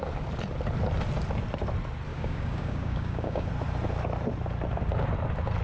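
Ford Bronco's 2.7-litre twin-turbo V6 pulling slowly up a rocky trail, a steady low drone, with scattered clicks and scrapes from the brush and rocks it is driving over.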